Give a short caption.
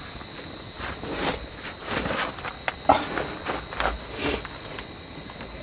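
Night insect chorus, crickets among them: a steady high-pitched drone.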